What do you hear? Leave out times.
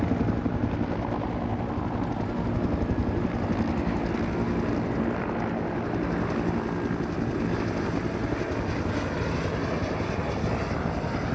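Several military helicopters flying in formation, a steady mix of rotor beat and turbine noise.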